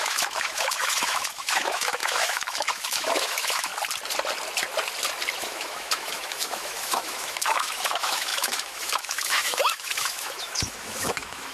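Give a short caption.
Water splashing and trickling as a whole plucked chicken is dunked and sloshed about in a shallow, rocky stream.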